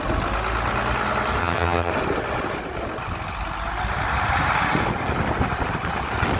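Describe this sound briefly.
Diesel engines of heavy earthmoving machinery (dump trucks and a bulldozer) running, the engine noise swelling and easing several times.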